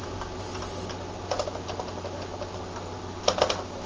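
Computer keyboard typing: a few faint, scattered keystrokes, with a brief run of louder clicks about halfway through and again near the end, as a function name is deleted and retyped. A low steady hum runs underneath.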